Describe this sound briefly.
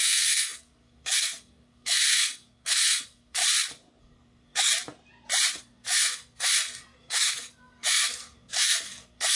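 Airsoft Ver3 gearbox with helical gears, driven by its electric motor and switched on and off over twenty times in short bursts.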